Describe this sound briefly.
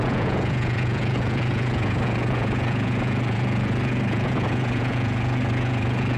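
Small fibreglass boat's outboard motor running steadily at cruising speed, with the rush of water past the hull.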